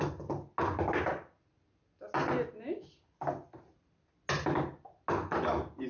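Plastic cups struck with the hand and flipped onto a tabletop: repeated knocks and clatters in several short clusters, mixed with brief vocal sounds.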